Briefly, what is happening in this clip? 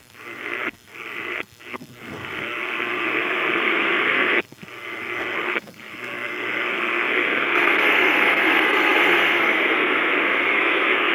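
Hiss and static from a CS-106 AM pocket receiver on a channel with no clear station.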